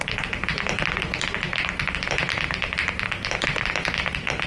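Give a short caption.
EVO80 80% custom mechanical keyboard with HMX Azure switches on an FR4 plate being typed on continuously: a dense, fast run of sharp keystroke clacks with only brief pauses.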